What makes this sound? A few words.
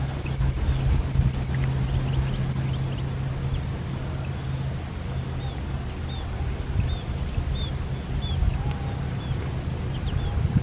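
insect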